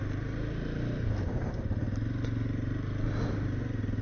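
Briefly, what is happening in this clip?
Motorcycle engine running steadily at low road speed, heard from the rider's position, with a few light clicks and rattles.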